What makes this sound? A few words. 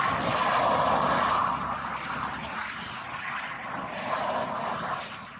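insects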